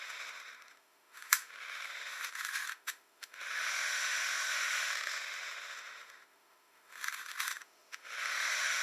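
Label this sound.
toy fan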